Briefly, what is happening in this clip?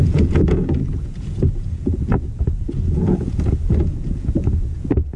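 Wind buffeting the microphone in a gusty, uneven rumble, with scattered sharp knocks and clicks from the kayak and fishing gear while a hooked fish is reeled in.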